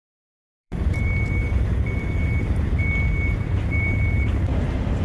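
A vehicle's reversing alarm beeps four times, about once a second, over a steady low rumble. The sound cuts in suddenly about half a second in.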